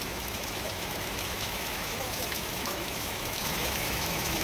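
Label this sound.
rain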